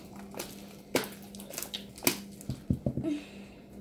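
Homemade glue slime being stretched and squeezed by hand, giving a series of sharp wet pops and crackles, roughly one every half second, as trapped air bursts out of it.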